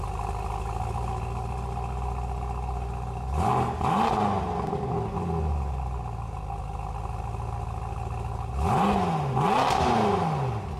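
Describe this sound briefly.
BMW M6 Competition Pack's 4.4-litre twin-turbo V8 idling steadily and blipped on the throttle several times, mostly in quick pairs, each rev rising and dropping straight back to idle.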